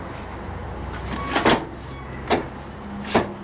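Sharp plastic clicks and knocks, a quick double one about halfway in and two more about a second apart, as the hinged lid of a car's dash-top storage bin is unlatched and lifted open, over a low steady hum that fades near the end.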